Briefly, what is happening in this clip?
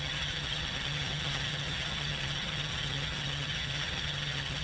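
Cessna 172SP's four-cylinder Lycoming engine and propeller running steadily in flight, with a low hum. Air rushes past the GoPro, which is mounted outside on the plane's underside.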